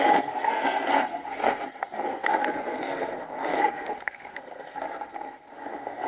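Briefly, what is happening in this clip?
Creek water heard with the microphone underwater: a muffled, dense bubbling and rushing with many scattered sharp clicks and knocks.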